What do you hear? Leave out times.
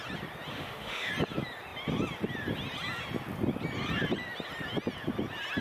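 A large flock of waterbirds calling, with many short calls overlapping continuously, over a rushing low background noise.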